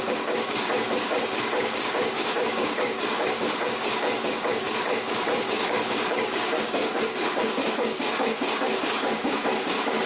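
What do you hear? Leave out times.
Kromhout 2H3 two-cylinder marine diesel engine running at a steady speed, heard up close as an even, rapid knocking beat.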